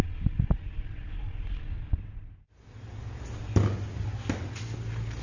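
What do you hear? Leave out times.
Handling noise: a few sharp knocks as the steel motorcycle fork clamp and stem are moved on the concrete floor, over a low steady hum.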